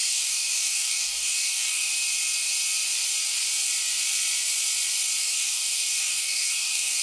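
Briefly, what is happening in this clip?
Handheld rotary tool with a felt polishing bit running at a steady speed with a constant whine and hiss, as a die-cast car axle is held against the wheel to polish it with compound.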